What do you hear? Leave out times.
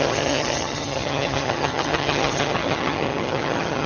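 Double-stack intermodal well cars rolling past, steel wheels clicking over the rails with a steady squeal from the wheels.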